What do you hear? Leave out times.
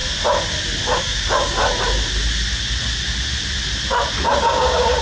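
A dog barking in two short runs of barks.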